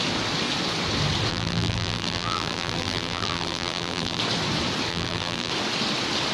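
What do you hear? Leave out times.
Steady rain falling, an even hiss of many drops.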